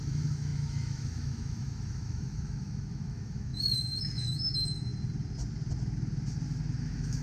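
Steady low rumble of roadside outdoor background noise, with a short high whistling chirp about three and a half seconds in.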